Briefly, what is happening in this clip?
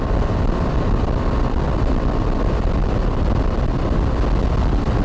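Motorcycle riding at road speed, its engine running under heavy wind rush on the helmet microphone.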